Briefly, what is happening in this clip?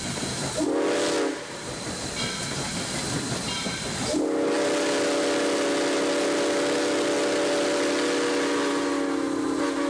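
Southern Railway 630's six-chime steam whistle blowing long, long, short, long, the grade-crossing signal, heard from inside the cab. A steady hiss from the running steam locomotive runs underneath.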